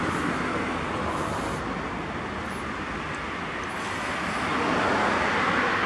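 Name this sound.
road traffic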